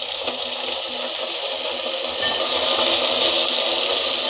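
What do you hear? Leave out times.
Onions and tempering frying quietly in oil in an aluminium pot.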